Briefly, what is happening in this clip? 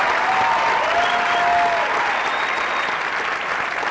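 Audience applauding.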